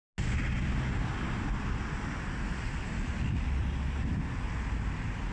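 Wind buffeting a phone's microphone, a heavy uneven rumble, over a steady hum of distant traffic.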